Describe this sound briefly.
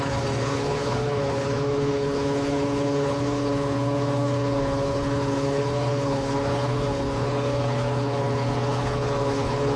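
Massey Ferguson 8732 tractor pulling a Dion 2430 forage harvester chopping hay: a steady engine drone with a pitched machine whine over it, wavering slightly in pitch now and then.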